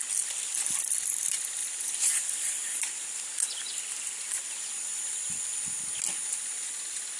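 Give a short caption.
Steady high-pitched insect buzzing from the marsh, with scattered sharp clicks and knocks.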